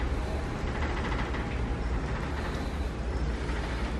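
Steady low rumble and hiss of background noise inside a large store.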